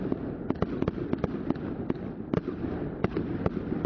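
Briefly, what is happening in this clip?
Fireworks and firecrackers going off all around in a dense, continuous string of sharp bangs and crackles.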